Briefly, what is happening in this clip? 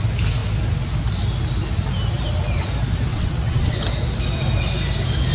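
Outdoor ambience: a steady low rumble under high insect chirring that comes and goes in short patches.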